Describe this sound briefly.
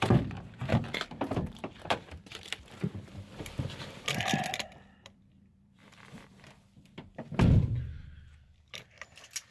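Keys jangling and clicking while the frosted door of a Citroen Jumper van is opened and someone climbs into the cab.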